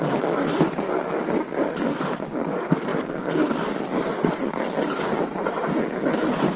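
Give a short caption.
Skis hissing as they slide through powder snow.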